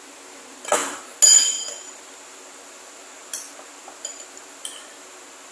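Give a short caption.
Metal spoon clinking against a white ceramic bowl while eating the last of the gulaman with milk.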